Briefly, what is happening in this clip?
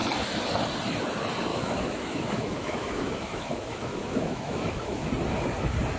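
Fast mountain river rushing over whitewater rapids, a steady loud rush of water, with wind gusting on the microphone.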